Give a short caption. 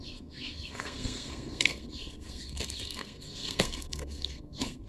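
A hard biscuit dog treat being snapped and crumbled by hand on a plastic cutting board.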